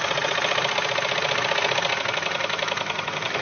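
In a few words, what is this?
overlocker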